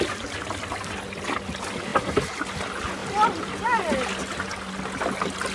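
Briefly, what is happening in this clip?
Water splashing and trickling against the hull of a small wooden sailing dinghy under way.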